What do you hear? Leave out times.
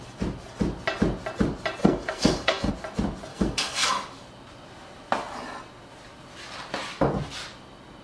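Knife cutting folded buckwheat soba dough on a wooden board by hand.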